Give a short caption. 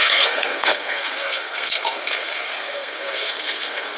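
Stainless steel plates and bowls clinking and scraping as food is served by hand.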